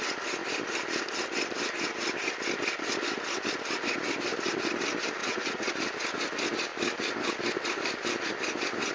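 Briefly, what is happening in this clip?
Bow drill at work: a wooden spindle spun back and forth by a bow and grinding in the notch of a wooden hearth board, a steady rhythmic grinding that goes on throughout, as friction builds heat toward an ember.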